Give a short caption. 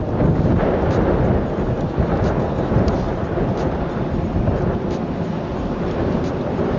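Steady wind noise rushing over the microphone, with a faint low drone underneath.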